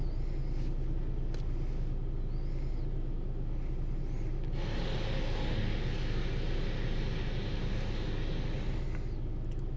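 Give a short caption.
A 2016 Hyundai Elantra's 2.0 GDI four-cylinder engine idling steadily, heard from inside the cabin as a low, even hum.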